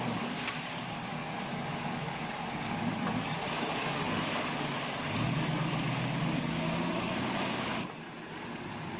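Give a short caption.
Lifted Toyota 4x4 pickup's engine revving up and dropping back again and again under load while mudding, with the tyres churning and throwing mud.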